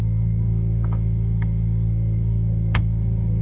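Subaru BRZ's flat-four engine idling steadily, heard from inside the cabin, with a few light clicks and a short cluster of them near the end.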